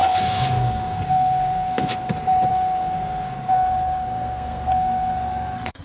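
A car's warning chime, a single tone that dings about once every 1.2 seconds with each ding fading into the next, over a low rumble inside the car. Two clicks sound about two seconds in, and the chime cuts off just before the end.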